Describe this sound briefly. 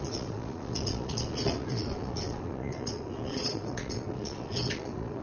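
A vegetable peeler scraping the skin off a mango in short repeated strokes.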